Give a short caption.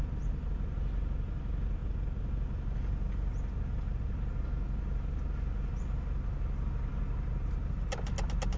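A 4WD's engine idling, heard from inside the cabin as a steady low hum.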